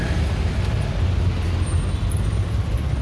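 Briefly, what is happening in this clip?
City street traffic: a steady low rumble of motor vehicle engines close by, with a fainter wash of street noise above it.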